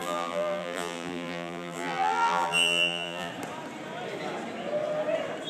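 Wrestlers grappling on a gym mat: irregular thuds and two brief high shoe squeaks, about three seconds in and near the end, over indistinct voices echoing in a large gymnasium.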